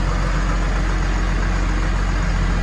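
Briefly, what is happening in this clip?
Case 850L bulldozer's diesel engine running steadily, heard from inside the operator's cab.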